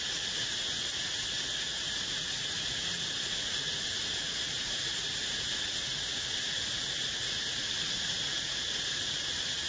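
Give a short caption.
A steady chorus of insects: a constant, high-pitched buzzing that holds the same level without a break.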